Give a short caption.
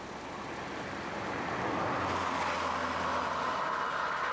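Car road noise.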